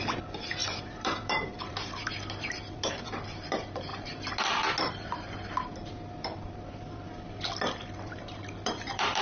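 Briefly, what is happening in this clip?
A metal spoon clinking and scraping against a ceramic bowl while stirring tomato paste and water into a sauce, with a few louder clatters along the way.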